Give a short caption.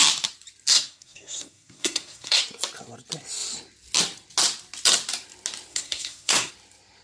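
Black heavy-duty adhesive tape being pulled off its roll in short, rasping strips, over and over, as it is wound tightly around a stroller's handle tube.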